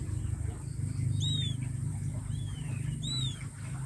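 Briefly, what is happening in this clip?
Newly hatched king quail chicks peeping.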